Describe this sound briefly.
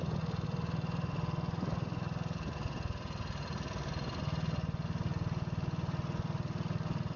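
Royal Enfield Bullet 500's single-cylinder four-stroke engine running as the bike is ridden at low speed, its note rising and falling with the throttle.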